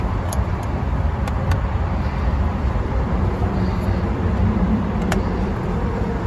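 Steady low background rumble, with a few faint metallic clicks from pliers working a hose clamp on a coolant hose.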